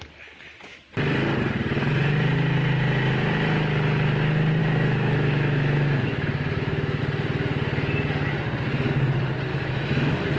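ATV engine running steadily, cutting in suddenly about one and a half seconds in after a quiet start.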